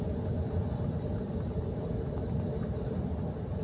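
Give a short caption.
Steady road and engine rumble inside a vehicle cruising at motorway speed, with a faint steady high tone above it.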